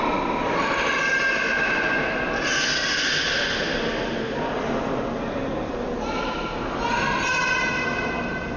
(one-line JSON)
{"title": "Mülheim an der Ruhr, Deutschland - mülheim (ruhr) hbf", "date": "2014-09-06 19:27:00", "description": "mülheim (ruhr) hbf", "latitude": "51.43", "longitude": "6.89", "altitude": "49", "timezone": "Europe/Berlin"}